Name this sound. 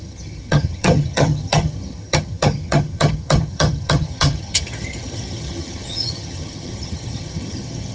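mallet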